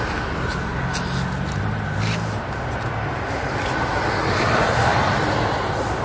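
Street traffic noise: a vehicle engine hums steadily nearby, and the road noise swells a little about four and a half seconds in.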